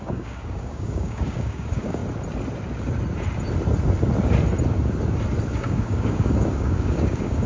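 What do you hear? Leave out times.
Dump truck engine running.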